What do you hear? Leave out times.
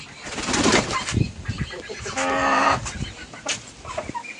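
Parrot-beak aseel roosters clucking with short calls.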